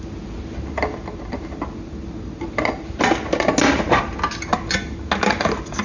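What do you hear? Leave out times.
A metal spoon scraping and clinking against a small plastic container and a glass baking dish, in irregular clusters of clicks and taps. The sound drops out to dead silence a few times where the recording is cut.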